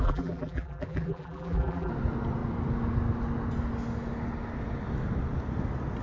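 Road traffic noise: a steady rumble of passing vehicles, with one vehicle going by in a falling pitch about a second in.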